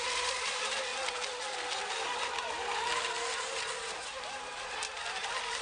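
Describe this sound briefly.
Several electric RC racing boats running flat out, a steady high motor whine that wavers slightly in pitch over a continuous rushing hiss.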